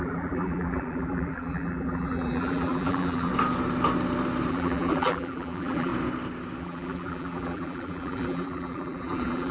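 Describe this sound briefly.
Caterpillar E120B hydraulic excavator's diesel engine running steadily under working load, with now and then a sharp knock from the bucket and soil.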